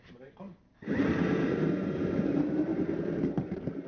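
Humming and rolling noise of a model railway motor car, carried straight into the camera through its magnet mount. It grows loud suddenly about a second in and stays loud, with voices mixed in nearby.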